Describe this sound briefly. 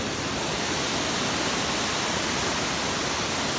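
Waterfall: water pouring over a wide rock ledge into a pool, a steady, even rush of noise.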